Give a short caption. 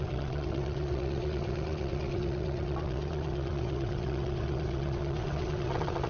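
Waldon 6000 articulated loader's engine running warmed up.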